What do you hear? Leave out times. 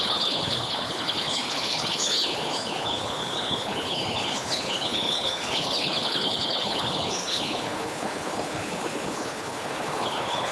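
Several songbirds singing, a mix of short chirps and quick trills, over a steady outdoor hiss.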